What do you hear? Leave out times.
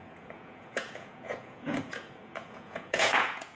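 Screwdriver tip clicking and scraping against the plastic body of an electric iron while prying off the label plate on its handle: a run of light clicks.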